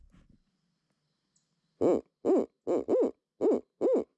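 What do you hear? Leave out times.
Barred-owl hooting, loud and close: six short rising-and-falling hoots.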